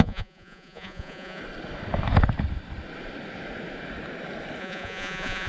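Ocean surf washing and splashing up close, with a few sharp splashes right at the start and a heavier wave surge about two seconds in.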